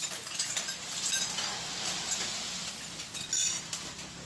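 Metal spoons and forks clinking and scraping against ceramic bowls and plates during a meal, with a few sharper clinks about a second in and at about three and a half seconds.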